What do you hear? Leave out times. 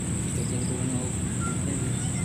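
Insects droning steadily at one high pitch, over a low outdoor rumble.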